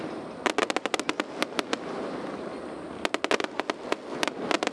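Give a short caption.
Fireworks display.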